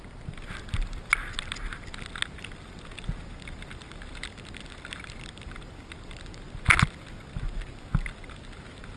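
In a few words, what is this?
knocks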